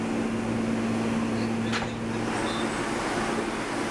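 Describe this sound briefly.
R160 subway train running steadily, a loud even rumble with a constant low hum and no rise or fall in pitch.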